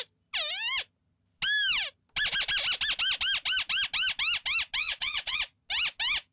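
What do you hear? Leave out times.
Crakes calling.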